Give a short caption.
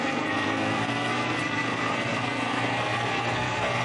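Self-serve coffee machine running its brew cycle.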